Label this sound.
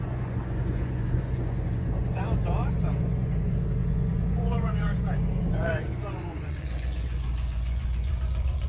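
car engine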